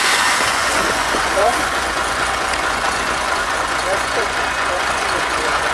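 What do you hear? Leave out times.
Narrow-gauge diesel locomotive running slowly, with a steady engine note.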